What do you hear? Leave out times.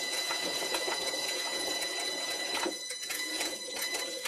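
Vintage sliding-spindle bench lathe running slowly on a frequency-drive motor, with a steady high whine and a file-made scraper cutting a thread into the spinning wood.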